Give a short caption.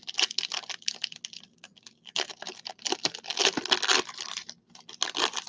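A Topps Chrome baseball card pack's wrapper crinkling and tearing as it is opened, in irregular crackling spells with a couple of short pauses.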